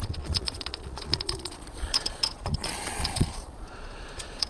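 Rapid, irregular mechanical clicking and rattling in quick runs, with a few dull knocks.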